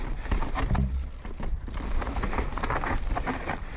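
Mountain bike descending a rocky dirt singletrack: tyres rolling over loose stones, with the bike rattling over bumps and wind buffeting the helmet-camera microphone. A heavy thump comes about half a second in.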